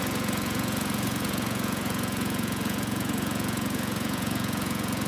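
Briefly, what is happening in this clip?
The engine of a 1978 Montgomery Ward 11 hp garden tractor, built by MTD, running steadily while the tractor drives and mows with its 42-inch deck.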